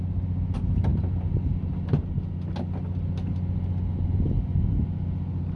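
Fishing boat's engine running with a steady low hum. Several sharp clicks and light knocks from tackle being handled on deck sound over it, roughly one a second.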